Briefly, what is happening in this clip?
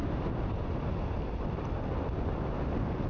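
Steady wind rumble on the microphone of an action camera riding on a moving e-bike, mixed with tyre and road noise.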